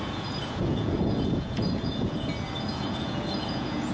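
Scattered light chime tones ringing over a low outdoor wind rumble on the microphone, with a stronger gust about a second in.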